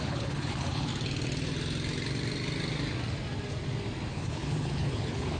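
A motorcycle engine running close by, a low, rapidly pulsing rumble that swells at the start and eases a little in the second half, over street traffic.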